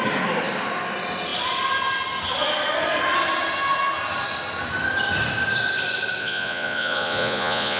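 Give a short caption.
A basketball being dribbled on a hardwood-style gym floor, bouncing repeatedly in quick impacts, under indistinct player and crowd voices echoing in a large hall.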